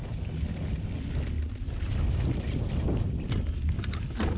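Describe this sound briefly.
Wind buffeting the microphone of a camera on a moving mountain bike, over tyres rolling on a dirt trail strewn with dry leaves.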